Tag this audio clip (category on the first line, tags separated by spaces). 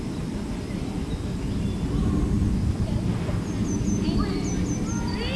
Soundscapes > Nature
natural-soundscape field-recording artistic-intervention weather-data data-to-sound nature modified-soundscape Dendrophone alice-holt-forest soundscape sound-installation phenological-recording raspberry-pi